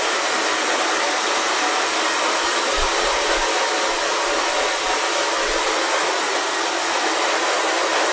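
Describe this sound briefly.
Handheld hair dryer blowing steadily, a constant rushing noise that switches on abruptly just before and holds without change.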